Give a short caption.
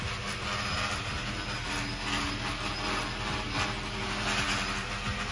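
Small quadcopter with Archimedes-screw rotors in flight, its electric motors and spinning screw rotors giving a steady buzz with several held tones.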